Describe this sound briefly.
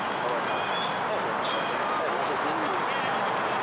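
Distant voices calling across an open soccer field over steady outdoor background noise.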